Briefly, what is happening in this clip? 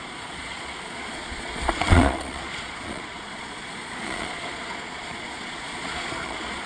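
Whitewater rapids rushing steadily around a kayak running the rapid, with sharp knocks and splashes against the boat now and then.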